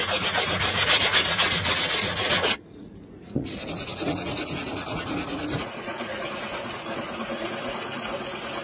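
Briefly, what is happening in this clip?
Hand filing and sanding of rusty steel revolver parts.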